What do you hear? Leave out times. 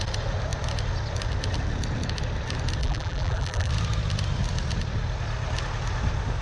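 Suzuki GSF1200 Bandit's inline-four engine running while the motorcycle filters through slow city traffic, under rumbling wind and road noise on the bike-mounted microphone with frequent crackling clicks.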